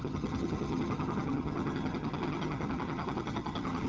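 Bell UH-1 Huey helicopter flying low, its two-blade main rotor beating in rapid, even thumps over the steady run of its turbine engine.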